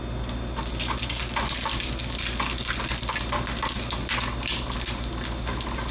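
Cumin seeds crackling and popping in hot oil alongside frying cashews in a stainless steel pan. The scattered pops begin about a second in, just after the seeds go in, with a few louder ones a little past the middle.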